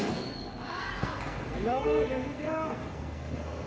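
A single sharp knock right at the start, followed by men's voices talking for a couple of seconds.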